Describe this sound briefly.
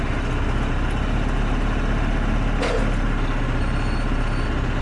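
Compact diesel tractor engine running steadily under front-loader work.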